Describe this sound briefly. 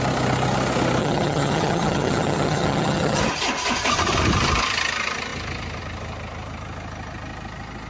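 Tractor engine idling steadily.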